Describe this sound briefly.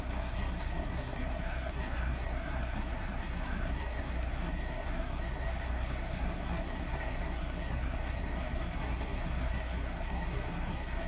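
Heavy diesel engine of a fire engine idling steadily with a deep drone and a constant hum.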